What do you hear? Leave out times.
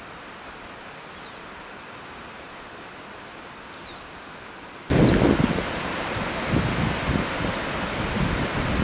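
Outdoor ambience of wind rumbling on the microphone, with short high chirps over it. It switches abruptly between a low hiss and the louder wind and chirping.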